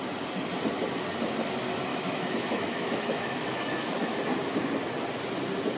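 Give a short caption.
Nankai electric train running past on the rails.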